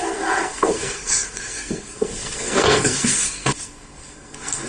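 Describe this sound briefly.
Scattered knocks and rustles of a potted aloe plant in a terracotta pot being carried in and set down on a wooden table.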